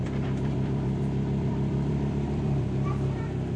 Lambo Start Up Sound
Starting a Lamborghini Huracán EVO Spyder.
Recorded on a Tascam DR-07 with the internal mics. There are some kids in the background later on, but the startup should be clean...
Engine, Idle, lamborghini, Start, Transportation